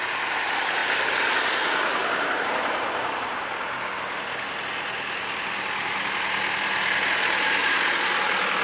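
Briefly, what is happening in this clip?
Vintage tractors driving past one after another, their engines chugging. The sound swells as each tractor comes close and fades as it goes by, several times over.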